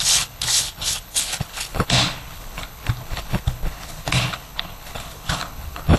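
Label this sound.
wire brush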